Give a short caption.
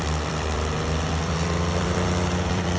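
Diesel tractor engine running under load as it hauls a heavily loaded sugarcane trolley, a steady low drone whose pitch rises and falls slightly.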